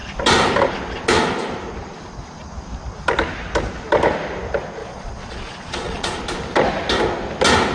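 Hammering at a construction site: sharp hammer strikes at an irregular pace, about one a second, each with a short echoing tail.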